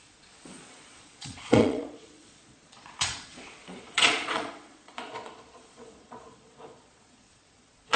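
Hands handling an M1 Garand rifle on a cloth-covered table. Its wooden stock and steel action give a scattered series of knocks, clunks and rubbing sounds, about half a dozen in all, the loudest about one and a half seconds in.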